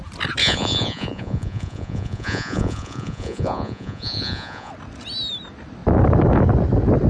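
Silver gulls calling: several short, harsh squawks that fall in pitch. About five and a half seconds in, loud wind buffeting on the microphone takes over.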